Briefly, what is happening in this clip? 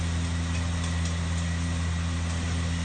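Steady low mechanical drone, like a motor or engine running, with a few faint light ticks scattered through it.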